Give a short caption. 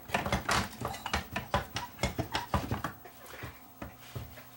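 Knocks, clicks and scrapes of a CRT monitor's chassis being slid back into its cabinet and handled.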